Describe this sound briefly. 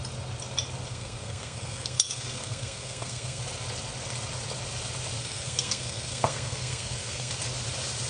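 Shrimp paste (alamang) sizzling as it fries with onions in a nonstick wok, stirred with a spatula that ticks against the pan now and then.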